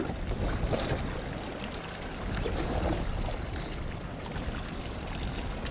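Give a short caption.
Wind buffeting the microphone and choppy waves washing against a fishing boat's hull, with a few small knocks on the boat.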